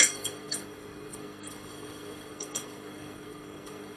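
Metal knife and fork clinking and scraping against a ceramic bowl while cutting and picking up food: a few sharp clinks in the first second, then fainter taps near three seconds.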